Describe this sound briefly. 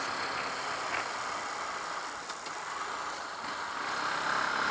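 Steady wind and road rush from a moving Honda CBF125 motorcycle.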